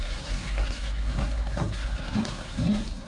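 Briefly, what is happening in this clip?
Wooden spoon stirring and scraping ground lamb mince and vegetables in a frying pan, the mixture sizzling in its new gravy liquid.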